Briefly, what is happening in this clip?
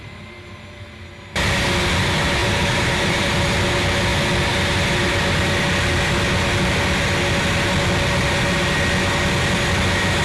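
A-10 Thunderbolt II's twin turbofan jet engines running on the ground: a loud steady rush with a high whine.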